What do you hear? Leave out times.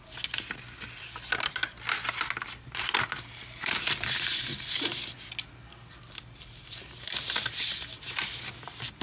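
A sheet of white paper being folded and creased by hand: irregular crinkles and rustles as fingers press and slide along the folds, with brief pauses between.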